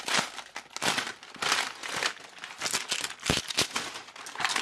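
Crinkling and crackling of clear plastic wrap being peeled and torn off a large toy egg, in irregular bursts. Two dull knocks come a little after halfway.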